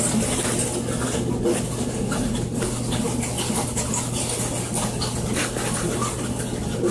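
Steady low hum under a faint hiss, with scattered soft ticks and rustles and a few sharper clicks, one about one and a half seconds in and two near the end.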